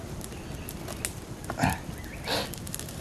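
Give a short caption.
Open wood campfire crackling, with many scattered sharp snaps.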